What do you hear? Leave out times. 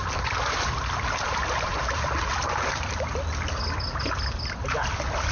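Shallow muddy pond water splashing and trickling as people wade and work through it by hand, with many small irregular splashes.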